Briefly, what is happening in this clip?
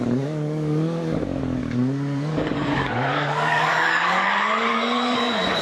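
Rally cars' turbocharged engines revving hard, one car after another, the pitch climbing and dropping repeatedly through gear changes and lifts for the corners.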